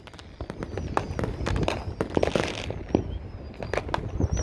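Consumer fireworks going off all around: irregular sharp pops, bangs and crackles of bursting shells. A hissing rush comes about two and a half seconds in, and a thin, wavering high whistle runs through the second half.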